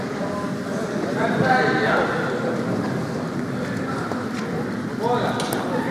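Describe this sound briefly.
Indistinct voices talking, with no words clear, over a steady background of arena noise.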